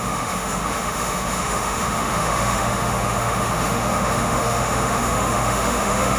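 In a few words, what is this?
diesel locomotive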